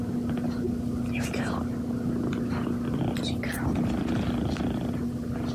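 Domestic cat purring steadily, close by and low in level, with a few soft rustles of a hand stroking its fur.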